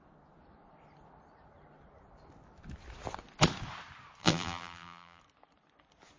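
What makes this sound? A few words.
shotgun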